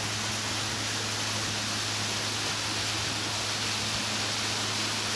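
Boat motor running steadily underway, a constant low hum under an even rush of water and wind noise.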